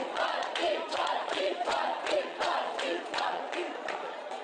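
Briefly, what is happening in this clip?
A large crowd shouting and jeering.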